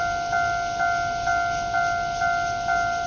Ln., Puzhong Rd., Zhongli Dist. - The train runs through
Next to the tracks, Cicada cry, Traffic sound, The train runs through
Zoom H2n MS+XY
Zhongli District, Taoyuan City, Taiwan, 28 July, ~06:00